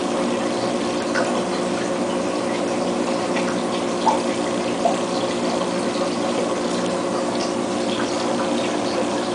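Aquarium water bubbling and trickling from the tank's filter and air stream, with small scattered plinks of bubbles over a steady hum from the running equipment.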